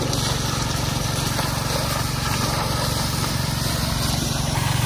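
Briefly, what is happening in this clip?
An engine-driven water pump runs steadily, feeding a high-pressure hose whose jet hisses as it blasts into a sand-and-gravel bank to wash out the gem-bearing gravel.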